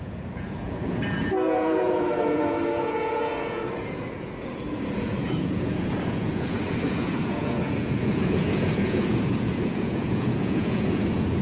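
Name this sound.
freight train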